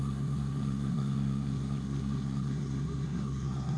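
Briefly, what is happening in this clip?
Bucket truck engine running steadily to drive the boom's hydraulics.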